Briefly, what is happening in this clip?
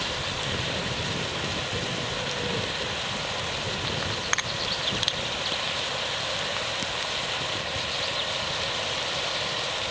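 Diced carrots and onion sizzling steadily in a frying pan over a wood fire, with a few small clicks.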